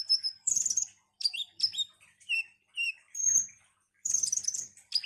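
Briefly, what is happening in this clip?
Male Van Hasselt's sunbird (kolibri ninja) singing: a long run of short, high, sharp chirps and twitters in quick clusters with brief gaps, some notes falling in pitch.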